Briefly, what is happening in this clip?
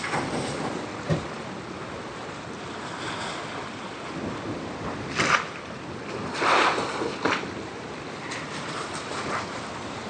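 Rough ocean surf washing and breaking on shoreline rocks, with wind buffeting the microphone.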